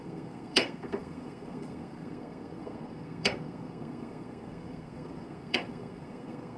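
A knife blade knocking on a wooden cutting board as it cuts through a block of butter: three sharp knocks a couple of seconds apart, the first followed by a fainter one.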